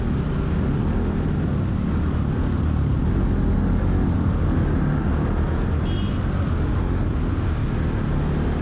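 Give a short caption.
Motorcycle engine running and changing pitch as it speeds up and slows through traffic, under steady wind rush on the microphone. Short vehicle-horn toots are heard.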